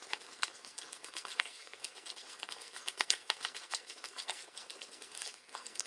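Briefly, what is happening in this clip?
Sliced onions and thick gram-flour batter being mixed in a glass bowl.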